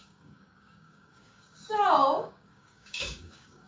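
A short utterance from a voice with falling pitch about two seconds in, then a single sharp knock about a second later, typical of a kitchen utensil set down on a counter; otherwise quiet room tone.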